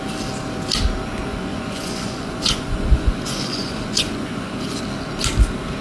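Foam-bead slime (floam) pressed and squeezed by fingers, giving sharp, crisp crackling clicks, about seven scattered irregularly, some with a soft low thud as the hand presses down.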